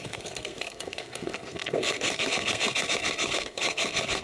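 Airsoft electric rifle (AEG) firing on full auto: a rapid, even stream of shots with the gearbox whirring. A few scattered shots come first, then a sustained burst from about two seconds in, with a brief break near the end.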